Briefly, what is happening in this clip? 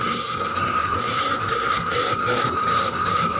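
Bench grinder running with a steady whine while a small high-speed-steel rod, held in pliers, is ground against the wheel.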